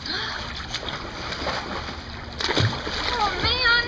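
Swimming-pool water splashing and churning around a girl in the water, with her voice in wordless sounds that rise and fall near the end.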